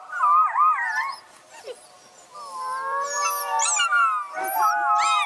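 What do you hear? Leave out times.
A group of wolf pups howling together, several wavering howls overlapping at different pitches.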